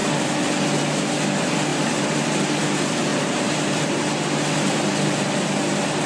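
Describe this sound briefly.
Wood pellet production line machinery running: a steady, loud industrial drone, a constant hum under an even hiss.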